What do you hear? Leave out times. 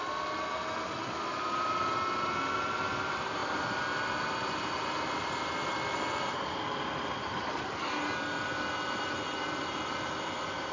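Sur-Ron X electric dirt bike's motor and drivetrain whining under way.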